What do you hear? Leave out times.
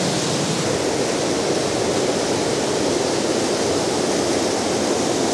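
High river water pouring over a concrete weir: a steady, full rush of white water.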